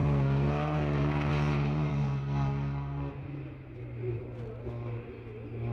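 Rally car engine running hard as the car passes close and pulls away, its note wavering. About three seconds in it falls away to a fainter engine sound.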